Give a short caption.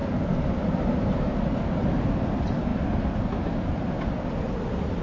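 Steady rushing noise, heaviest in the low end, from wind buffeting the camera microphone, with a few light knocks of footsteps on a wooden boardwalk.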